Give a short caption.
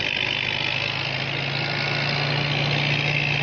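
New Holland 640 tractor engine running steadily under load, driving a PTO thresher.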